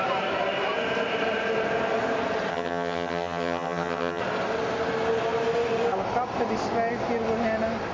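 A gondolier singing in an opera style, with long held notes, over a steady hubbub of crowd voices.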